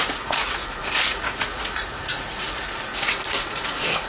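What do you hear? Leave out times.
A packet of D'Addario XS acoustic guitar strings being opened by hand.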